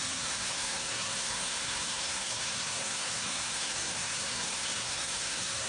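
Chopped wild greens sizzling steadily in a frying pan on a gas burner, with a steady low hum underneath.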